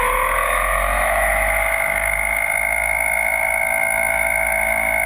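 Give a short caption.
Twin brushless electric motors and propellers of a Multiplex Twinstar RC plane, heard from on board.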